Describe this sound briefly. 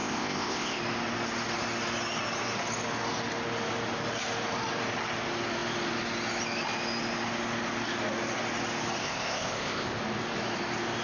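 1/10-scale off-road RC buggies racing on a clay track: a steady hiss of motors and tyres with faint high motor whines rising and falling, over a constant low hum.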